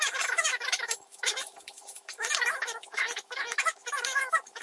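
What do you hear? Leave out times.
A few clinks of a ceramic bowl against a stainless steel bowl as flour is tipped in.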